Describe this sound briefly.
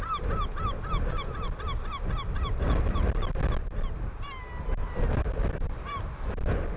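Wind buffeting the microphone.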